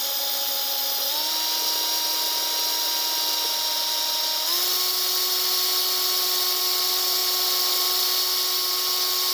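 Small electric drill running as a hole is re-drilled: a steady whine that steps up in speed twice, about a second in and again about four and a half seconds in.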